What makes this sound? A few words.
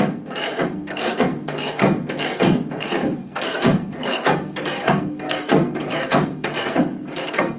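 ratchet wrench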